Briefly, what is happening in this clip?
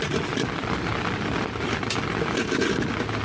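Heavy rain falling steadily on a tent, with many irregular louder drops popping and tapping on the fabric.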